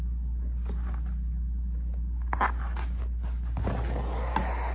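Embroidery needle and thread being pulled through fabric. There is a short sharp scratch about halfway through, then a longer rasp ending in a click, all over a steady low hum.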